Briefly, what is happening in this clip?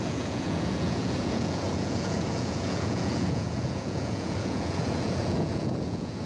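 Steady, loud rushing noise of a floating crane loading coal: conveyor and chute running with coal pouring into a ship's hold, mixed with wind on the microphone.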